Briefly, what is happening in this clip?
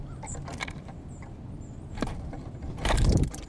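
Scattered sharp knocks and taps on a window-mounted seed feeder as birds land and peck.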